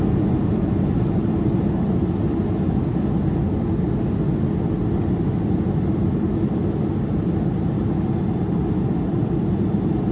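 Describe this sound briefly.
Boeing 737-200's Pratt & Whitney JT8D-9A low-bypass turbofans at takeoff power, heard from inside the cabin over the wing as a loud, steady, deep engine noise through the takeoff roll and initial climb.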